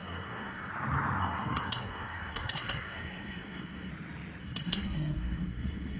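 Computer mouse button clicks in quick pairs: a double-click about two seconds in, two more double-clicks just after, and another about five seconds in. A steady low background noise runs underneath.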